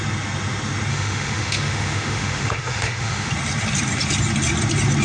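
Light clicks and clinks of a utensil against a ceramic bowl as a dressing is stirred, with two sharper clicks about two and a half seconds in, over a steady low machine-like hum.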